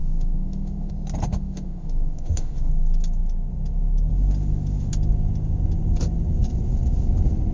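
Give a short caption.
Car interior noise while driving: engine and road rumble.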